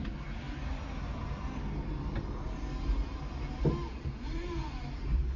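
Electric forklift running under load, with a steady low rumble and a faint motor whine that rises and falls in pitch as it manoeuvres. Two short knocks, one just after the start and one about three and a half seconds in.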